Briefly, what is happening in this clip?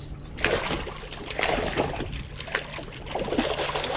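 A hooked catfish thrashing at the water surface.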